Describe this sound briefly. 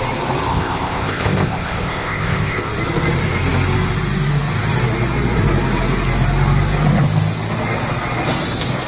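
Model railway locomotives running on track: a steady whir of small electric motors and wheels on the rails.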